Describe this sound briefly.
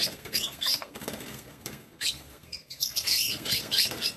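Young lovebirds flapping their wings against the wire of a cage in repeated bursts with short pauses, fluttering as a hand reaches in to catch one.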